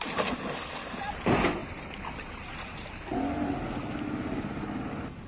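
A person diving into the sea with a splash about a second in, then a small fishing boat's motor running steadily for a couple of seconds.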